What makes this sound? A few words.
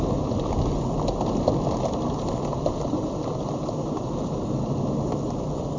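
thunder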